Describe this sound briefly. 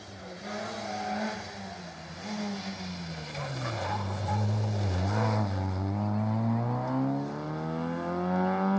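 Rally car engines revving hard through a tight junction: the pitch climbs and drops again and again with each gear change, lift and braking.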